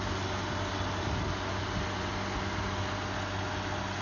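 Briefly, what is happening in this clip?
Broussard 223 double-row wholestalk sugarcane harvester running steadily as it cuts cane.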